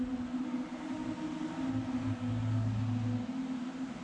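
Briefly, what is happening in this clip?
A steady drone of several held tones over a light hiss.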